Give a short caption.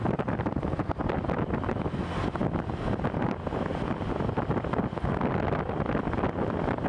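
Motorcycle taxi (motocarro) engine running steadily as it drives along a paved street, with road noise and wind buffeting the microphone in the open passenger cab.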